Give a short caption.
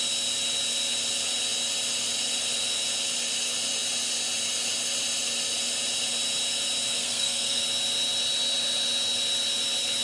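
Handheld hair dryer running steadily, blowing hot air with a constant high motor whine over the rush of air.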